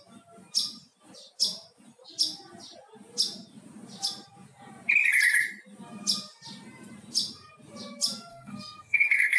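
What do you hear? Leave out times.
Yellow-vented bulbul giving three loud, short calls.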